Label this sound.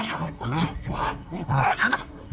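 animal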